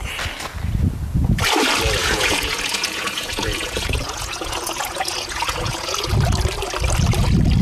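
Cow urine pouring in a steady stream from a bucket into a plastic drum of neem-leaf water, splashing and trickling while the mixture is stirred by hand with a stick. Low rumbles come and go, loudest near the end.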